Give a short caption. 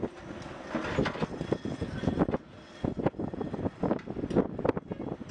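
Jet engines of a LOT Boeing 787-8 Dreamliner on the runway: a loud, uneven rumble broken by irregular crackling bursts, with no steady whine.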